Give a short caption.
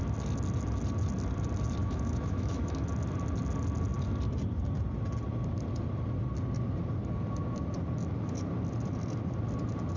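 Shanghai Maglev train at about 430 km/h, heard inside the passenger cabin: a steady rushing noise with a steady high tone running through it.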